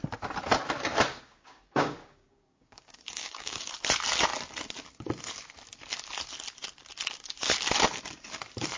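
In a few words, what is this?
plastic wrapper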